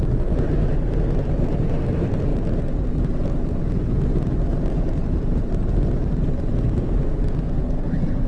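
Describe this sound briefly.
Mi-35 helicopter in flight, heard from inside the cockpit: a loud, steady, low noise from its rotor and twin turboshaft engines.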